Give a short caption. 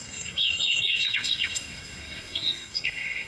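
Birds calling in the open.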